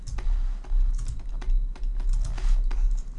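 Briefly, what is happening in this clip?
Irregular clicks and taps of a computer keyboard and a stylus on a graphics tablet, with a low rumble underneath.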